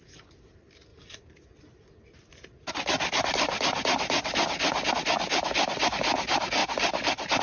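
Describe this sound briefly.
A few light knocks.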